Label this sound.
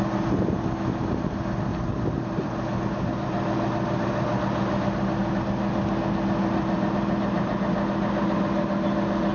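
piling rig engine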